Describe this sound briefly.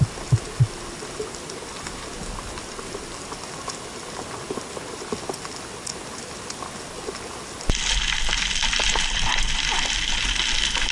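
Underwater sound through a diving camera.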